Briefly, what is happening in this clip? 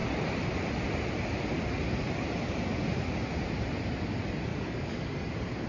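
Mediterranean surf washing up a sandy beach.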